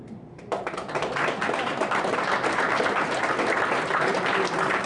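An audience applauding, many hands clapping at once, breaking out a little under a second in.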